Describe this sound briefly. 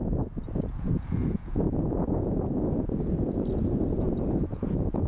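Two dogs, a Weimaraner and a Poochon, playing on grass: scuffling and dog noises with frequent short thumps over a continuous low rumble.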